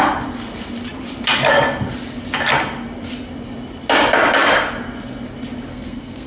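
Metal fireplace poker clanking against the cast-iron wood stove's firebox and kindling, in four clusters of sharp knocks with a short metallic ring, then a faint knock near the end.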